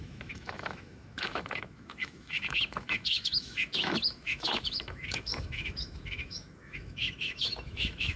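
Birds chirping in short, quick calls all through, with a few sharper clicks among them, the loudest about halfway through.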